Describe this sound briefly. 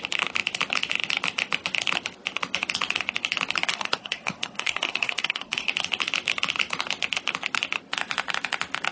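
Typing on a QK65 custom mechanical keyboard fitted with L&F Cotton Candy tactile switches, an aluminium half plate, PE foam and GMK keycaps.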